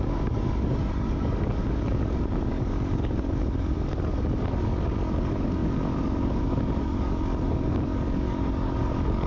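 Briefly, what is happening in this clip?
KTM 450 EXC's single-cylinder four-stroke engine running under way at a fairly steady pitch, with a dense low rumble beneath it.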